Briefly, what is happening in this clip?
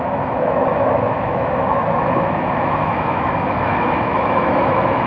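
Class 91 electric locomotive and its Mk4 coaches running at speed, a steady rushing rumble that grows slowly louder.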